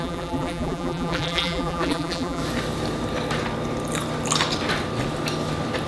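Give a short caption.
Close-up chewing and biting of a mussel meat, with wet mouth clicks and smacks scattered throughout. A faint steady hum runs underneath.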